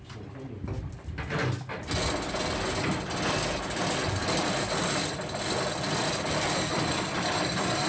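A power tool starts about one and a half seconds in and keeps running with a steady, harsh noise, after a few light knocks.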